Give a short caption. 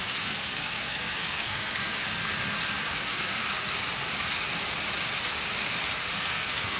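N-scale model trains running on the layout's track.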